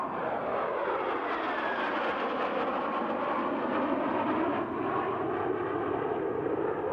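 A formation of F-4 Phantom jets, each with twin J79 turbojets, flying past with steady, loud jet noise. The tone sweeps down and then back up as they pass.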